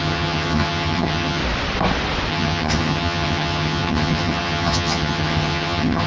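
Scattered clicks and light taps of fingers picking at the taped seal of a cardboard laptop box, the sharpest click about two seconds in.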